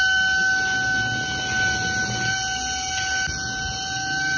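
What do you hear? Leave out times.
Small DC hobby motor spinning a plastic propeller on a toy car: a steady high whine over a hiss of air.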